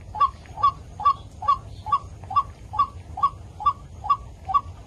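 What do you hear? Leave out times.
White-breasted waterhen calling a monotonous 'ruak-ruak'.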